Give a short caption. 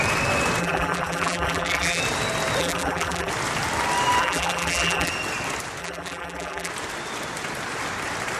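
Audience applauding, steady clapping with scattered high whoops over it.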